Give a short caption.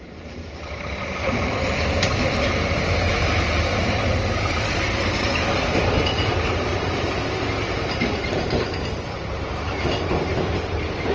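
Heavy vehicle passing close by.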